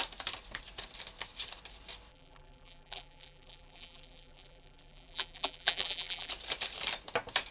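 A deck of tarot cards shuffled and handled by hand: rapid runs of crisp card flicks, dense at the start, sparser through the middle, and dense again with a papery rustle from about five and a half seconds in.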